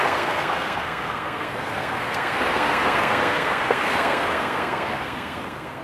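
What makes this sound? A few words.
sea waves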